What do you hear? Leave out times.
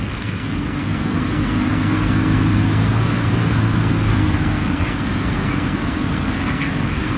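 Road traffic.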